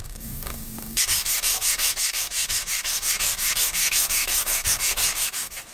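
Steel hammer head being hand-sanded with abrasive paper: quick rasping back-and-forth strokes, about six a second, beginning a little over half a second in and stopping near the end. A light tick comes just before the sanding starts.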